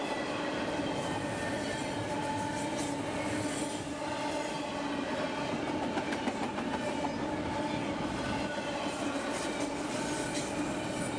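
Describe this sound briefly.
Double-stack intermodal freight train passing close at speed: steel wheels rolling loudly over the rails, with a steady ringing squeal from the wheels.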